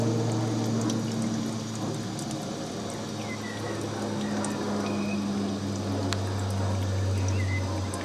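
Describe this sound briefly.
DIY steamer running while steam-cleaning a beehive brood box: steam and water gurgling and trickling.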